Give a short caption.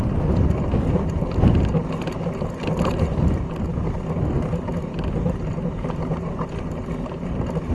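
Fat bike rolling over a dirt track, heard from a camera mounted on the bike: a steady low rumble of the wide knobby tyres and wind.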